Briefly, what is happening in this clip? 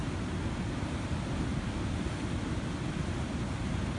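Waterfall in rainy-season flood: muddy water pouring over a wide rock ledge and churning in the rapids below, a steady, loud rush of water.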